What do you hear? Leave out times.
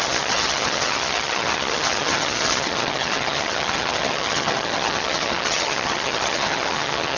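Steady, loud rush of wind on the microphone over the engine of a weight-shift ultralight trike running at full throttle through the takeoff roll and lift-off.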